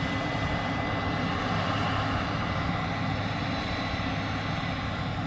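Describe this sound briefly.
Case IH 8230 Axial-Flow combine running steadily while harvesting, its engine and threshing machinery making a continuous drone.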